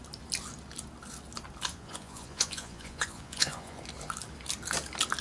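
Mouth chewing McDonald's French fries: a run of quiet, irregular wet clicks and soft crunches.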